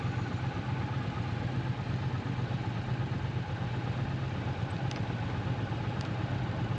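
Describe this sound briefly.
Triumph Bonneville T120's parallel-twin engine running steadily, its low note holding the same pitch throughout.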